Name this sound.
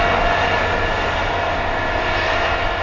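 track maintenance machine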